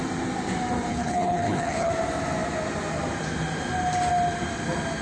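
Electric metro train heard from inside the car, with a steady running rumble and a motor whine that slowly falls in pitch as the train slows into a station.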